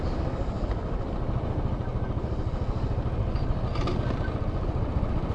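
Motorcycle on the move: steady wind rush over the microphone with the engine running underneath.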